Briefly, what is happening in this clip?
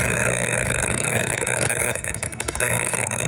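MIG welding arc running continuously, with a dense, irregular crackle and spatter. The shielding gas, a 75/25 argon–CO2 mix, is contaminated, and the arc can already be heard to sound off; the weld comes out porous.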